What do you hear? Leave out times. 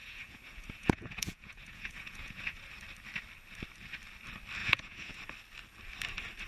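Rubbing and jostling noise from a camera strapped to a walking dog's harness: a low rumble of wind and rubbing on the microphone, with scattered sharp clicks and knocks from the mount as the dog moves.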